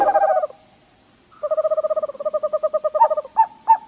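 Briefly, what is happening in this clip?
Screech owl calling.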